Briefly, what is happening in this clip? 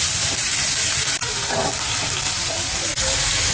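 Chopped onion, carrots and cabbage sizzling in hot oil in a ceramic-coated frying pan as a spatula stirs them, with light scrapes and taps of the spatula on the pan.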